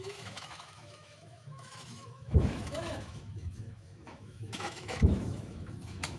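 A hoe blade striking into dry, lumpy soil twice, about two and a half seconds apart, each hit a sharp thud followed by a brief scrape of loose earth.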